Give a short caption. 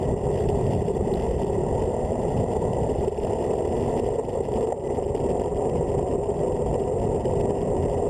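Wind rushing over the microphone of a handlebar-mounted camera on a road bike descending at speed, with tyre noise on tarmac mixed in: a loud, steady, muffled rush.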